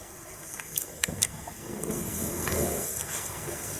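Handling noise: a few sharp clicks about a second in, then a longer rustling, shuffling sound as things are moved about.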